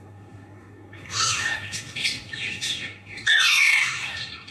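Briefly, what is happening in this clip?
Baby Alexandrine parakeets squawking.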